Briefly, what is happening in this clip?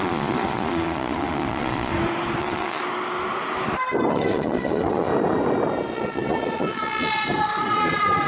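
Sirens of Palm Beach Gardens Fire Rescue trucks responding.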